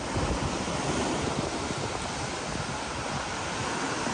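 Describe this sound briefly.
Ocean surf breaking and washing up the sand in slow swells, with wind rumbling on the microphone.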